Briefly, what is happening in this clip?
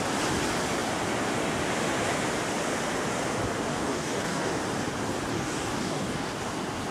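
Caribbean Sea surf breaking on shoreline rocks and a seawall.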